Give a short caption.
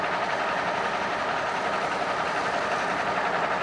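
Semi tractor's diesel engine running steadily as it hauls a building on a house-moving trailer, a continuous even drone.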